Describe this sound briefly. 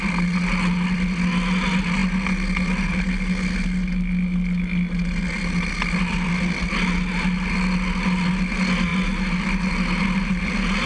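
Recumbent trike riding along a concrete trail: a steady, even hum with a constant low rumble and wind noise on the front-mounted camera's microphone.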